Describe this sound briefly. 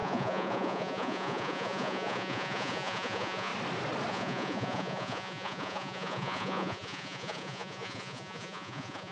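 Bus crashing as it tumbles down a rocky cliff face.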